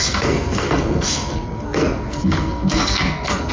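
A few light, scattered clicks and knocks of a metal entry handleset being handled and seated against a door as it is held in place.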